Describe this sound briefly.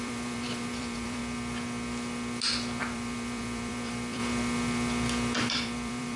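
Steady electrical hum under scattered sharp clicks and light metal taps as a chisel clamped in a honing jig is handled and adjusted on diamond sharpening stones.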